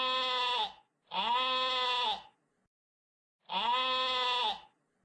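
Sheep bleating three times, each call about a second long, the first two close together and the third after a longer pause.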